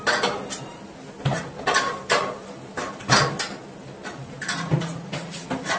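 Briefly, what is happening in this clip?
Metal hand tool clinking and scraping against the fittings of a wall-mounted gas geyser while its mounting screws are tightened, in a run of irregular sharp clicks.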